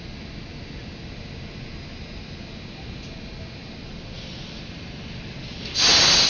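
R62 subway train on an elevated line with a steady low rumble. About five and a half seconds in, a sudden loud burst of air hiss from the train's brakes fades away over about a second.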